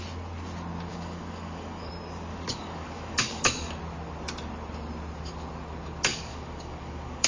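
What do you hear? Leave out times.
A steel screwdriver tapping and clinking against a metal motorcycle clutch part: about ten sharp metallic clicks in small irregular groups.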